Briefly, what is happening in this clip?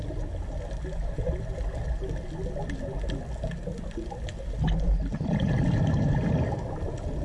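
Running water of a rocky stream with a heavy low rumble that swells a couple of times, like wind on the microphone.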